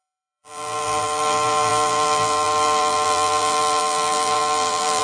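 MIG welding arc on steel burning steadily: a continuous buzzing hiss with a steady electrical hum, starting about half a second in.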